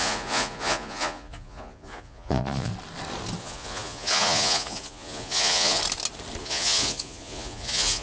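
Dry cattle feed being handled and mixed: a crunching, rustling sound that comes in strokes about once a second, with a single knock about two and a half seconds in.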